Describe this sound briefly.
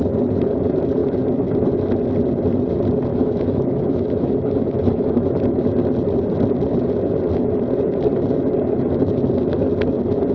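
Steady wind buffeting and tyre-on-asphalt road noise picked up by a camera mounted on a moving road bicycle.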